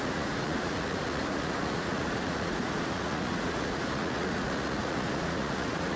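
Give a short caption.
Mountain stream rushing over rocks in a small cascade, a steady, even rush of water.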